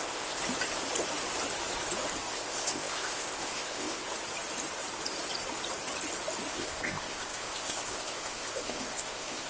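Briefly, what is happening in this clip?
Steady rain: an even hiss with scattered louder drops tapping through it.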